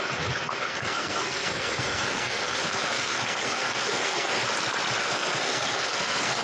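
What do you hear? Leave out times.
Water running through a highbanker sluice box.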